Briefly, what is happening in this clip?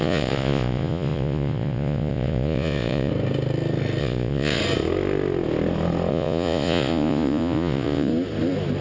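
Dirt bike engine revving up and dropping back again and again while riding a gravel track, heard from on board, over a constant rush of wind and tyre noise.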